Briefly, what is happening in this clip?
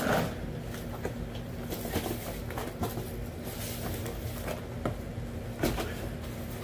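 Large cardboard wheel boxes being lifted, shifted and set down on a stack: a few bumps and scrapes of cardboard.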